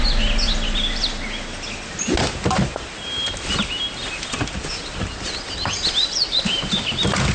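Birds chirping, with one sharp wooden knock about two seconds in and a quick cluster of wooden clatters near the end as loose planks are gathered up from a pile.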